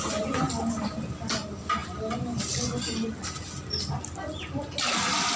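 Water poured from a clay pot into a clay pot on a wood fire, a steady splashing rush that starts suddenly near the end. Before it, faint background with a few sharp clicks and a couple of brief high chirps.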